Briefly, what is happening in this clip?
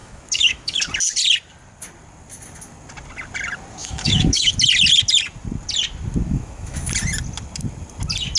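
Male budgerigars chattering: a quick, irregular run of short high chirps and clicks, with a few faint lower whistled glides.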